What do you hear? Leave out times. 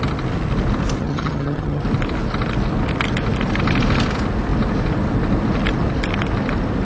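Car driving, heard from inside the cabin: a steady rumble of engine and tyre noise.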